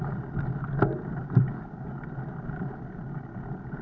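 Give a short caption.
Steady rushing noise of a fat bike being ridden.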